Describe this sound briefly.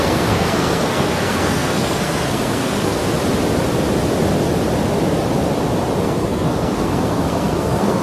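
Ocean surf breaking and foamy swash washing up a sandy beach, a steady rushing noise.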